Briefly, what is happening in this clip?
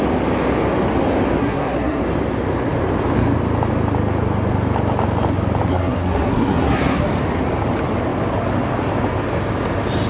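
Steady road noise of riding a motorcycle through traffic: engine rumble mixed with the hiss of passing vehicles.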